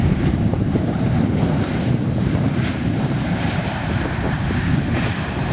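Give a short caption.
Airbus A320 jetliner just after touchdown.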